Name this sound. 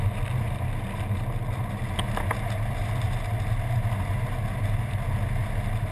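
wind noise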